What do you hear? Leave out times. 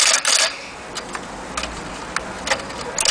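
Lilliput child's toy typewriter being typed on. Its type-bar keystrokes clack in quick irregular runs of several strokes, with short pauses between runs.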